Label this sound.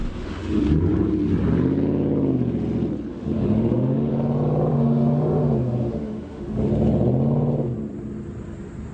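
pickup truck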